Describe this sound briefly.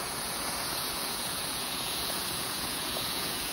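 Handheld garment steamer giving off a steady hiss of steam as it is passed over a crochet shawl to steam-block it.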